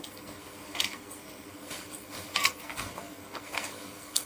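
Scattered light clicks and rustles of clothes hangers and polo-shirt fabric being handled on a metal hanging rail, over a faint steady hum.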